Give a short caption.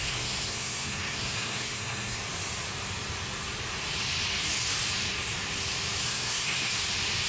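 CNC gantry profile-cutting torch cutting through steel plate: a steady hiss of gas jet and molten spray.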